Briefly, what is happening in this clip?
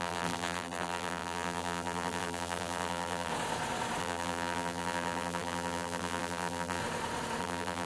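Bobcat S550 skid steer's Kubota 2.6-litre four-cylinder turbo diesel running steadily at idle, with a steady whine over the engine note.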